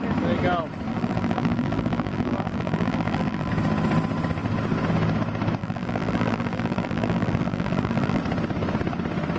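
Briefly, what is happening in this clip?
Airbus AS350 AStar single-engine turbine helicopter running on the ground before lift-off, main and tail rotors turning. The sound is steady.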